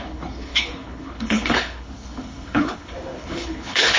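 A few sharp clicks and knocks as a Thermomix TM6 is stopped and its lid is unlocked and lifted off the mixing bowl, with the caramel sugar stage finished.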